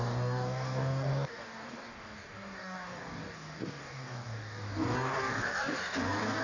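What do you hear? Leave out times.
Rally car engines at full throttle.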